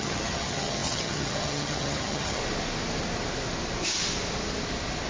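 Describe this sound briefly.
Steady rush of noise on a subway platform beside a standing R160 train.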